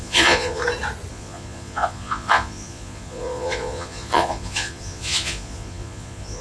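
A few faint, sharp clicks and light knocks as small plastic parts are handled: a plastic base set down on a board and a plastic pipe fitted into it. Otherwise near silence.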